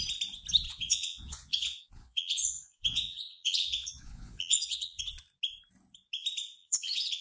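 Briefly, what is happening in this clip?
A mixed group of European goldfinches, males and females, twittering in rapid high chatter with brief pauses, like a flock in flight: the goldfinch 'batbata' call used to stimulate male goldfinches to sing.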